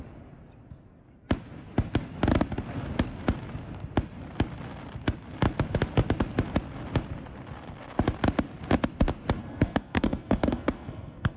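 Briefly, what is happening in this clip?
Fireworks going off.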